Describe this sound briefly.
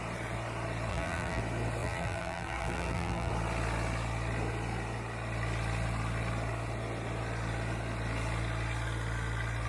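Tractor's diesel engine running steadily as it pulls a loaded trolley along a dirt track.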